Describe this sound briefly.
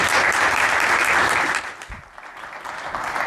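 Audience applauding.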